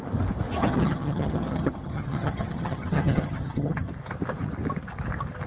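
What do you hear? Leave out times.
Cat 312E L excavator's diesel engine running under load while its steel bucket digs into a heap of old bricks.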